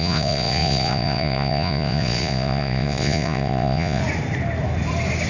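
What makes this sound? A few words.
dove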